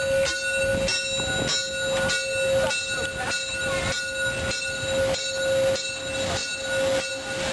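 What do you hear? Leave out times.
Class 58 (Prussian G 12) steam locomotive rolling slowly past at close range.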